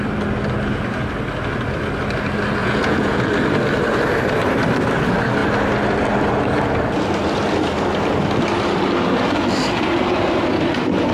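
Hornby OO-gauge 51xx Large Prairie model locomotive and coaches running on model railway track: a steady motor hum with wheel rattle and light clicking, getting louder about three seconds in as the train passes close. The humming comes from a loco that has not yet been oiled.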